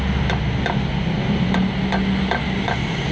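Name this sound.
hammer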